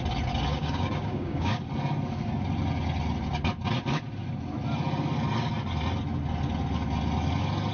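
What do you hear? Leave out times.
V8 muscle-car engine and exhaust running loudly at low cruising speed, the note rising and falling several times as it pulls away and eases off, with a few short knocks.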